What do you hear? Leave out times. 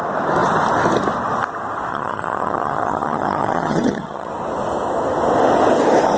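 Highway traffic passing at speed.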